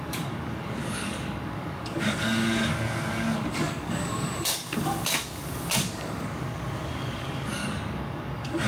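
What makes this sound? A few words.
pneumatic clipper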